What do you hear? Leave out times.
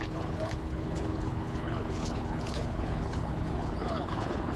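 Busy outdoor ambience.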